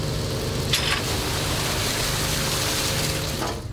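A fishing boat's engine humming steadily under a hiss of water streaming and splashing off the net and fish on deck; the hiss falls away near the end while the engine carries on.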